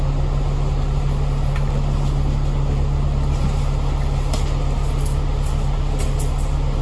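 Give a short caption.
A Citybus bus's engine drones steadily with no change in pitch, and a few faint ticks sound over it.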